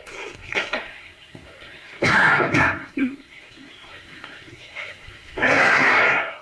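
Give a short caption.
Metal spatula scraping and clanking against a wok, stirring boiled peas and potatoes into fried masala.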